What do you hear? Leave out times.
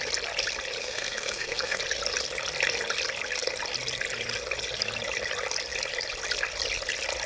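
Small mountain stream flowing over stones, a steady babbling rush of water.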